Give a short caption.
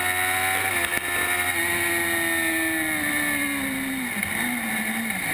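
Sport motorcycle engine at speed, heard from on the bike.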